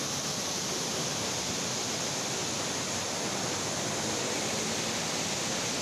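A river in full monsoon flood: a steady rush of turbulent floodwater surging past a bridge.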